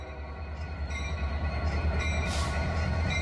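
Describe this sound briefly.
Union Pacific 1983, a Western Pacific heritage EMD SD70ACe diesel locomotive, rumbling steadily and growing louder as it approaches at the head of a freight train.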